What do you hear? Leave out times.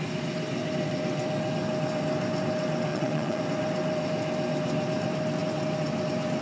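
John Deere 7530's six-cylinder diesel running steadily under working load, pulling and powering a Grimme potato harvester, heard from the tractor's cab.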